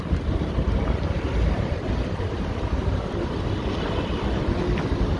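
Road traffic running past beneath an elevated interchange, a steady low rumble with wind buffeting the microphone.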